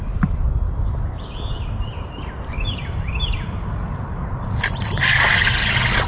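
A hooked crappie splashing and thrashing at the water's surface from about four and a half seconds in. Before that, wind rumbling on the microphone and a few short bird chirps.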